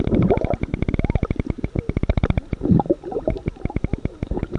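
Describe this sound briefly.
Muffled underwater sound picked up by a submerged camera.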